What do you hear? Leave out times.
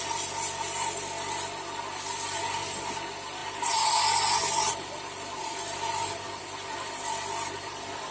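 Motor-driven wet grinding wheel running with a steady whine. Several stretches of rasping grinding come as a rough agate stone is pressed against the wheel to shape it.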